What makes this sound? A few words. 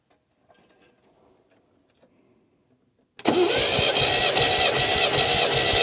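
engine cranking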